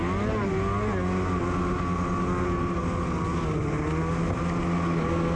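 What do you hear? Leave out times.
Two-stroke 850 engine of a 2021 Polaris Switchback Assault snowmobile running under throttle while riding, its pitch rising and falling as the throttle changes.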